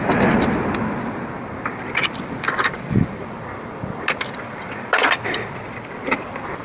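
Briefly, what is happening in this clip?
Light metallic clicks and clinks, with soft rubbing early on, as a lathe change gear is fitted by hand onto the steel spindle of a homemade dividing head and the parts around it are adjusted.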